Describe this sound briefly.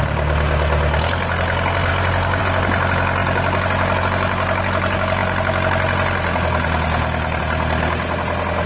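Case 4-390 four-cylinder diesel engine of a Case 480E backhoe idling steadily.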